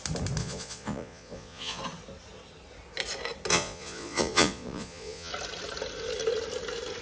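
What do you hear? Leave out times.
Kitchen handling sounds.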